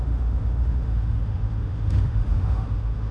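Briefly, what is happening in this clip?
Car driving on a paved road: a steady low rumble of engine and tyre noise heard from inside the cabin.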